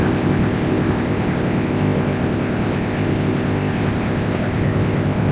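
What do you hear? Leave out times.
Steady drone of a ferry under way at sea.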